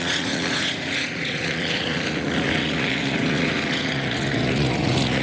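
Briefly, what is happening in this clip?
Racing motorboat engines running hard as the boats speed by: a loud droning note that climbs in pitch as a boat approaches and bends down as it passes.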